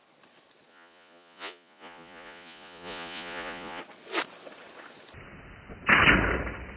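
A bow being shot: a sharp crack about six seconds in, followed by a loud rush that lasts under a second. Two fainter sharp clicks come earlier.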